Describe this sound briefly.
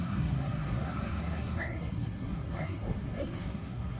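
Steady low rumble of road traffic.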